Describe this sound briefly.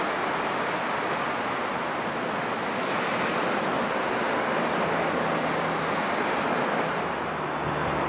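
Strong storm wind rushing steadily through the dense foliage of a large macrocarpa tree, a constant loud rush of wind in the branches.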